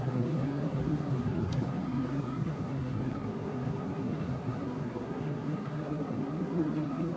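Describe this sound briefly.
Cabin noise of a Mitsubishi Delica D:5 clean-diesel minivan on the move: a steady low engine drone over road noise, gradually getting quieter.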